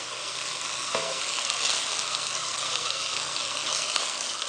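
Thick bacon slices sizzling in butter in a wok: a steady frying hiss with a few faint crackles.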